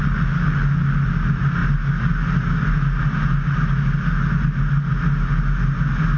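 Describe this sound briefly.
Light aircraft's engine and propeller running steadily in level flight, heard from a camera mounted outside the fuselage: an even, unchanging drone with a low hum and a strong hiss of rushing air and propeller noise above it.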